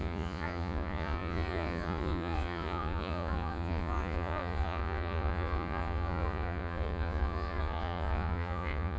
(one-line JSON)
{"title": "Nanjin Road, Shanghai - Store shopping district", "date": "2013-11-30 20:06:00", "description": "walking in the Store shopping district, Walking through the streets of many tourists, Binaural recording, Zoom H6+ Soundman OKM II", "latitude": "31.24", "longitude": "121.48", "altitude": "10", "timezone": "Asia/Shanghai"}